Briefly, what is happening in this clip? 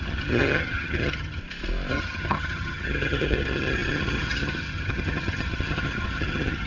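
Dirt bike engines running at low revs, the throttle blipped up and down as the bikes crawl over rough, rocky trail. Occasional clatter, scraping and sharp knocks come from the bikes striking rocks and branches.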